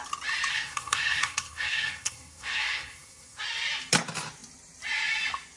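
Thermometer probe needle stirring thick feeding formula in a ceramic mug: short scraping strokes about once a second, with one sharp knock about four seconds in.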